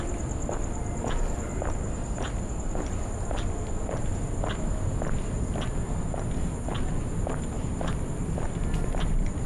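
Footsteps on stone paving at a steady walking pace, nearly two steps a second, each a sharp tap.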